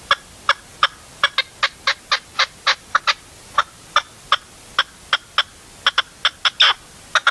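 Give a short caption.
Caged decoy red-legged partridge calling.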